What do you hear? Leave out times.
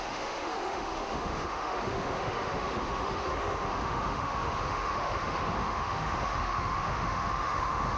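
Drift trike rolling fast down an asphalt road: a steady whirring rush of wheels on the road surface with heavy wind rumble on the microphone.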